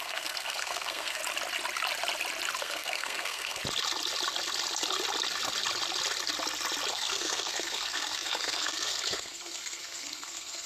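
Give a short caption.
Water pouring from a pipe outlet down a small stone waterfall into a garden pond, a steady trickling splash.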